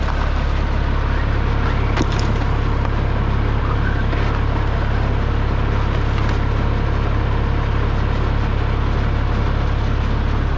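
Fire truck engine idling steadily with a deep, even rumble, with a single sharp click about two seconds in.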